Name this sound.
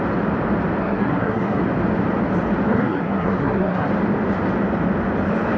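tram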